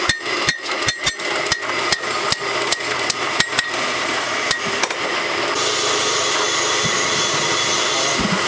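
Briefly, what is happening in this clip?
Hot steel being forged: a mechanical power hammer pounds the bar in rapid strokes.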